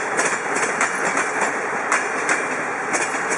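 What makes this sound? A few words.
train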